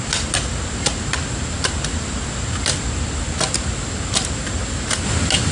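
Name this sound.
taps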